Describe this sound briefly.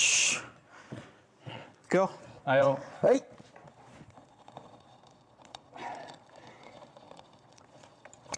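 Two men straining while bending a thick pine trunk with a metal bar: short effortful breaths, sighs and grunts with a few brief vocal sounds, in scattered bursts with pauses between.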